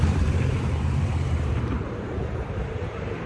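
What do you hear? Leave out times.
Wind rumbling on a phone's microphone, mixed with road traffic.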